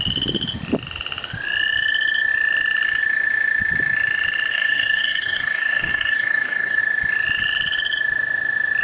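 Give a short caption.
A loud night chorus of frogs and tree frogs.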